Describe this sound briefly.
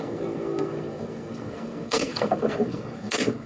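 Pneumatic nail gun firing nails into pine shingle boards: a dozen or so sharp shots at uneven spacing, some in quick pairs or runs.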